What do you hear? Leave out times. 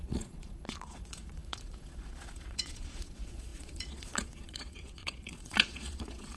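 Close-miked eating sounds.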